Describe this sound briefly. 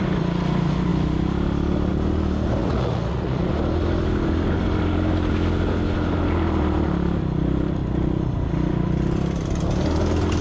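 ATV engine running steadily, its pitch drifting up and down a little throughout.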